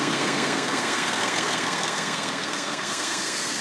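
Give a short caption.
Detroit Diesel Series 60 12.7-litre inline-six diesel engine idling steadily.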